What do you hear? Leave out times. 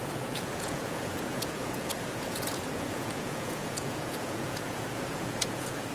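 Steady rush of a river, with scattered short sharp clicks as cooked crab shell is picked apart and eaten by hand.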